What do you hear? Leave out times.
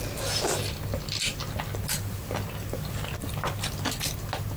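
Close-miked eating sounds of ripe mango and rice eaten by hand: wet lip smacks, sucking and chewing, with scattered small clicks and taps. A low steady hum runs underneath.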